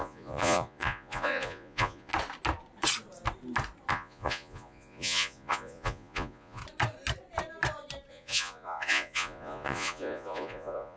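Metal kitchen utensils clattering: a quick, irregular run of sharp knocks and clinks, about two or three a second, stopping near the end.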